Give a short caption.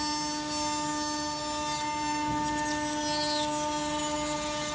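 Six-axis CNC router's spindle whining at a steady high pitch while its cutter carves wood, with the rough noise of the cut running underneath.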